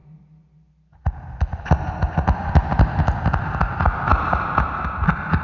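A low hum fades out, and after a second of near silence a stream of irregular sharp clicks and taps starts suddenly over a steady hiss, about three to five taps a second.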